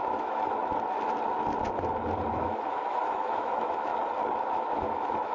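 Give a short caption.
Steady wind and tyre rush from a road bicycle rolling at speed on asphalt, picked up by a camera mounted on the bike. Low wind buffeting on the microphone comes and goes underneath.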